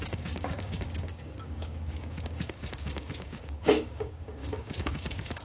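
Glass baking dish of freshly poured orange candy mixture being tapped and jiggled on a woven mat: a quick run of light knocks and rattles, with a heavier knock about three and a half seconds in. The tapping settles the mixture and brings out trapped air bubbles.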